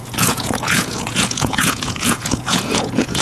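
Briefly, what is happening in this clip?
Crunching and chewing of freshly deep-fried tangsuyuk pork in a crisp starch batter.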